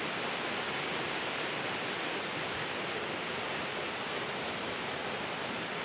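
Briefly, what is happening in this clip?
Waterfall cascading steadily down a steep rocky channel, a continuous loud rush of white water from a strong flow near its source.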